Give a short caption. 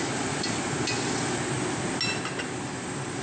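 Green bell pepper and tofu sizzling steadily as they are stir-fried in a stainless steel wok. A metal spatula clinks and scrapes against the pan now and then, in short sharp knocks.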